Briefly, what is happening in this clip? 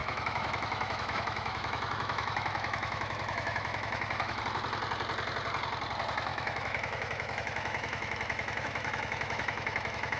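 Walking tractor's single-cylinder diesel engine running steadily with a rapid even chug, working under load as it pulls a disc plough through the soil.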